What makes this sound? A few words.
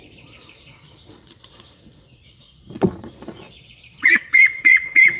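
duckling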